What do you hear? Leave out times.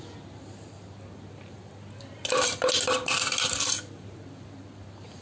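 Two short runs of quick clinks and taps against a glass dessert cup.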